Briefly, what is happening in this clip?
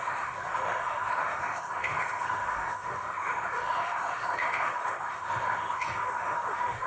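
Anarsa deep-frying in hot oil on a low flame: a steady soft sizzle with small scattered crackles, as hot oil is spooned over its top.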